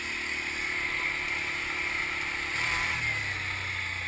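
ATV engine running while riding, its pitch dropping about three seconds in, over a steady hiss of wind and tyres.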